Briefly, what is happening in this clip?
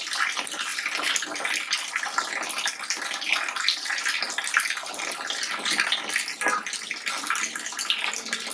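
Water falling fast into standing water, a steady, dense splashing made up of many small drops and splashes.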